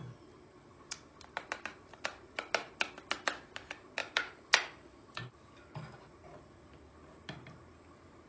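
A metal spoon clinking and scraping against a stainless steel pot and a ceramic plate as thick spinach purée is spooned out: a quick run of sharp clicks, the loudest about four and a half seconds in, followed by a few softer knocks.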